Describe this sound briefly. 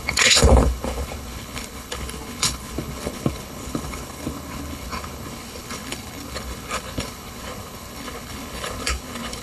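Open-end wrench working a bolt at the base of a two-stage vacuum pump: scattered metal clicks and taps.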